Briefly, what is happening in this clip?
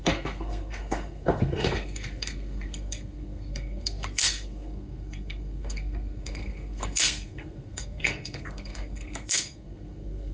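Irregular sharp clicks and clacks of hand tools on a wooden bench.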